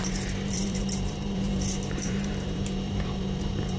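Glass bangles clinking lightly against each other as they are worked over a hand: a scatter of small, high chinks, over a steady low hum.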